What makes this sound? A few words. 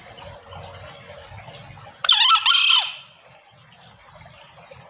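junglefowl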